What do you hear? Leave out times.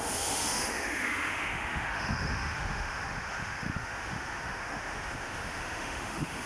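Wind buffeting the microphone in uneven low gusts over a steady rushing hiss.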